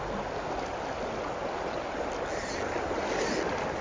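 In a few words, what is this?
river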